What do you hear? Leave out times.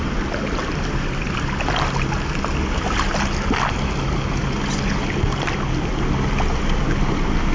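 Creek water running, with a few sharp knocks.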